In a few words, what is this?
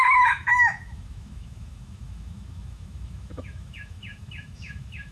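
rooster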